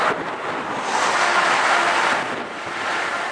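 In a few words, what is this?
wind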